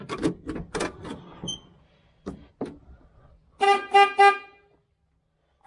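A run of clicks and knocks, then the newly wired truck horns on a 1968 Chevelle Nomad give three short toots in quick succession, a test showing the horn wiring works.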